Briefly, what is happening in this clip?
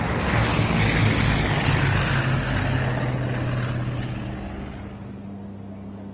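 Propeller aircraft flying low past.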